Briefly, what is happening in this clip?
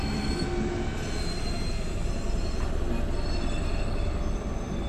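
A train rolling along the track past a level crossing, a steady rumble with short, scattered squeals from its wheels.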